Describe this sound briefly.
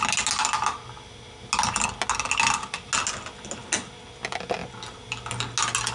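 Plastic balls rolling and clattering through a K'nex ball machine's tracks and elements: rapid plastic clicks and rattles that come in bursts, with a faint steady hum underneath.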